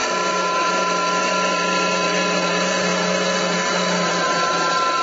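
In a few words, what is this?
electric motor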